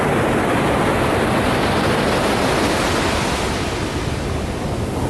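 Ocean surf: small waves breaking and washing up a sandy beach in a steady rush. The rush eases off for a moment a little past halfway, then swells again as the next wave comes in.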